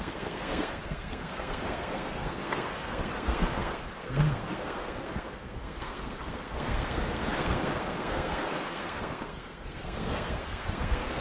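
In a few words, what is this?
ocean waves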